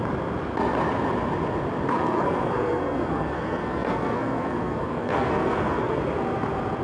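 Tennis rally on an indoor court: five sharp knocks of racket on ball, about one to two seconds apart, echoing briefly in the hall, over a steady background hiss.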